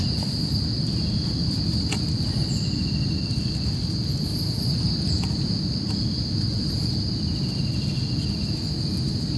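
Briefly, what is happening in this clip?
Insects droning steadily on one high note, over a low steady rumble.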